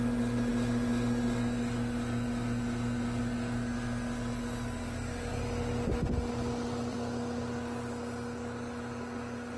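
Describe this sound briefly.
Goodman GSZ13 heat pump outdoor unit, refitted with a reciprocating compressor, running with a steady mechanical hum.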